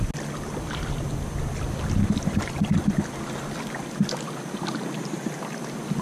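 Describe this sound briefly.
A fishing rod and spinning reel being handled.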